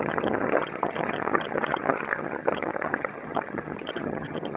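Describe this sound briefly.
Mountain bike rolling fast down a rocky dirt trail: steady tyre noise on gravel and dirt, with frequent short clicks and knocks as the bike clatters over rocks and roots.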